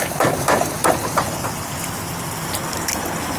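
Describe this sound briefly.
Sharp clicks and taps of raw eggshells being cracked open and handled over a pan of simmering tomato sauce.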